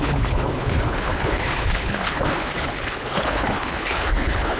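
River water rushing fast along a street: a steady rush of water noise, with a few low bumps of wind or handling on the microphone.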